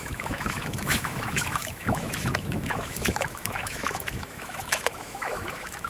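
Wind on the microphone, with irregular small splashes and trickles of shallow water.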